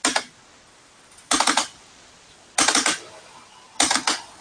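Computer keyboard keys tapped in four short bursts of a few quick keystrokes each, a little over a second apart.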